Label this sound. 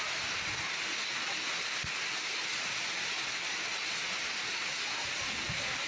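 rain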